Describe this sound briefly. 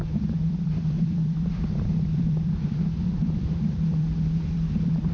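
Outboard motor of a Bar Crusher 490C boat running at speed, with wind buffeting the microphone.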